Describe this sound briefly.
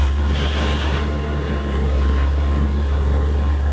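Diesel engine of a compact earthmoving machine running steadily with a deep, constant hum, with a handful of brief, sharper noises over it at intervals.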